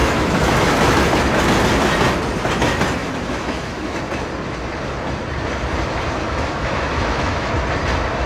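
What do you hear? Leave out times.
2TE116 diesel locomotive hauling a freight train past at close range, its engine rumbling.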